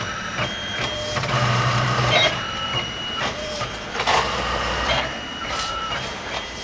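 A desktop 3D printer's stepper motors running, a steady whine that jumps between pitches every second or so as the moves change, with a few short clicks.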